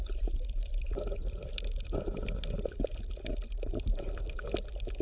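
Bubbling, gurgling water with many small pops over a steady low rumble, the sound of an underwater scene.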